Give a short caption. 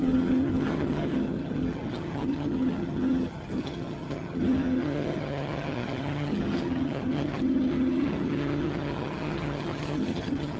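Beta 300RR two-stroke single-cylinder dirt bike engine being ridden, revving up and down as the throttle is worked, and falling off briefly several times when the throttle is closed.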